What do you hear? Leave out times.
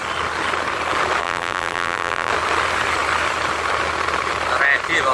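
Steady running and road noise from a vehicle moving along a road, with a few short bursts of voices over it.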